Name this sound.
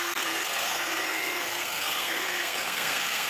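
angle grinder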